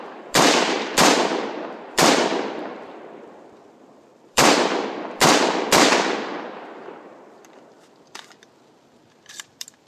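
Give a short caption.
AR-15 rifle firing semi-automatically.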